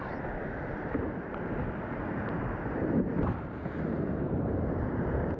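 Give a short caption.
Whitewater rapids rushing and splashing close around a kayak, picked up on a body-mounted camera's microphone.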